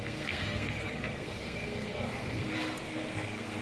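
Outdoor walking ambience: a steady low rumble with indistinct voices of people nearby and a few small ticks.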